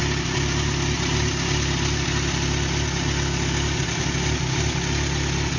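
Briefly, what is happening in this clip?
A 2011 Kawasaki Z1000SX's inline-four engine idles steadily through a Two Brothers aftermarket exhaust with the catalytic converter removed.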